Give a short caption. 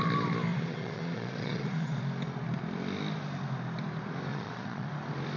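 Honda CRF70 dirt bike's small single-cylinder four-stroke engine running under a novice rider's throttle, its pitch rising and falling continually.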